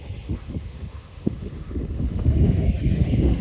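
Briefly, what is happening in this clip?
Small lake waves washing against a rocky shore, swelling and easing.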